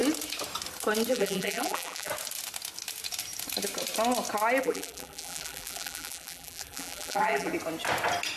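Spice seeds frying in hot oil in a stainless steel kadai, sizzling with many small crackling pops as they splutter.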